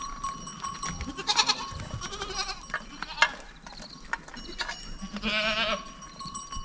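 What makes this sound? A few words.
livestock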